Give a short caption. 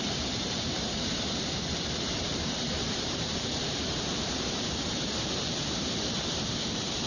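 Waterfall pouring down an ice-encrusted rock face into a pool: a steady, unbroken rush of falling water.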